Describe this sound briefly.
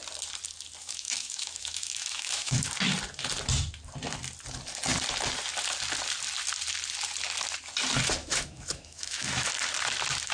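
Floam slime thick with tiny foam beads being kneaded and squeezed by hand, giving dense crunchy crackling with sharp pops and clicks.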